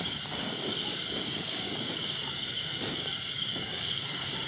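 Night insect chorus: a steady, high-pitched, unbroken trilling, with faint rustling of steps through undergrowth.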